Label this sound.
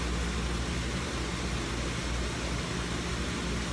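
mechanical hum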